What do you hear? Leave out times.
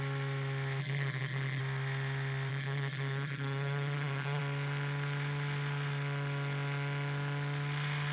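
Nitro glow engine of a Big Stik 60 RC plane running steadily in flight, heard from a camera mounted on the airframe.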